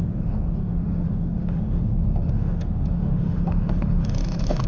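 Boat outboard motor running steadily, a low even hum, with a few faint clicks over it.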